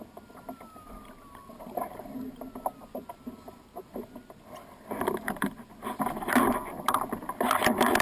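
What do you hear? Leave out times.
Water lapping and knocking against a plastic Hobie kayak's hull, with scattered knocks and rattles from gear on deck.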